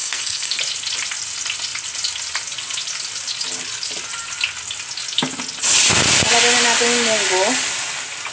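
Garlic and onion sizzling in hot oil in a wok, with a wooden spatula clicking and scraping against the metal. About five and a half seconds in, mung bean broth is poured in and sets off a sudden loud hiss that slowly dies down.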